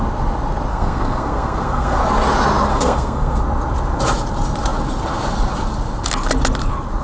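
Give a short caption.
Car interior road and engine noise picked up by a dashcam while driving on a multi-lane road.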